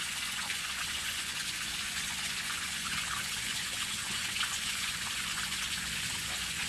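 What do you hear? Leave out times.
A crowd of tilapia fingerlings splashing and flapping in a net, a steady watery pattering with a few sharper slaps now and then.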